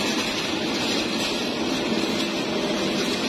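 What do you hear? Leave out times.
Poultry slaughter line machinery running: a steady mechanical noise with a low, even hum from the motors and overhead shackle conveyor carrying plucked chickens.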